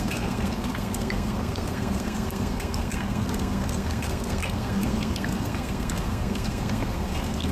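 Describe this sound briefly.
A cat eating soft wet food: faint, irregular wet smacking and chewing clicks over a steady low background hum.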